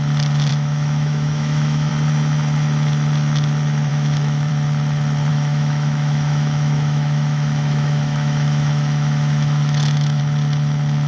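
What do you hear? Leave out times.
Small single-cylinder engine of a powered hang glider running steadily at constant power during a climb, with rushing air noise and a few brief ticks.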